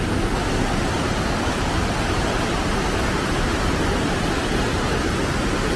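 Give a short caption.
Steady, unbroken rush of water from the Ryuzu Waterfall cascade on the Yukawa River.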